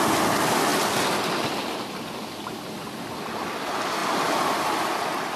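Sea surf washing in over low shore rocks. It swells once just after the start and again about three and a half seconds in, then fades away near the end.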